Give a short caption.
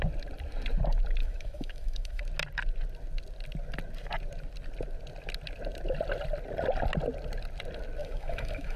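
Water sloshing and gurgling, muffled, heard through a GoPro's underwater housing while snorkeling.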